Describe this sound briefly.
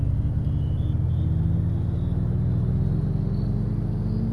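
A steady low drone, like a running engine, with a faint high whine that slowly rises in pitch.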